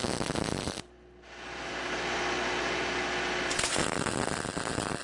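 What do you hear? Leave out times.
MIG welder laying two tack welds on wrought iron.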